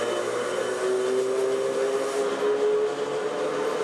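Electric railcar MoHa 224 running, heard from inside the passenger car: rail noise with a motor whine whose pitch rises slowly as the train gathers speed.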